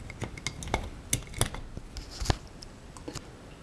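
Small clicks and light scraping as fingers press a wire retaining clip into the ring of a recessed ceiling downlight to hold the lamp in. Several sharp clicks, the clearest a little after a second in and about two and a half seconds in.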